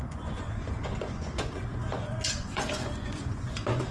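Light clicks and taps of hand tools and fingers on a dirt bike's aluminium radiator and its fittings as it is worked loose, about five sharp ticks scattered through the second half, over a low steady hum.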